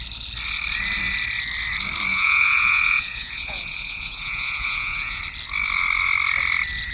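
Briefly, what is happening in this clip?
Frogs chorusing.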